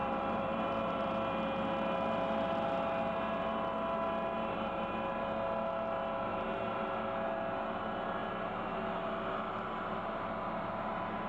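Diesel engine of a smooth-drum road roller running close by as the machine rolls past: a steady hum with several steady tones that weaken in the second half.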